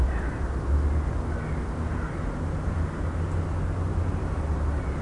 Seraing, Belgique - The coke plant
In the very old power plant of the Seraing coke plant, recorder left alone at the window, with crows discussing and far noises of the Shanks factory (located west). This power plant is collapsed and abandoned since a very long time. Crows like this kind of quiet place.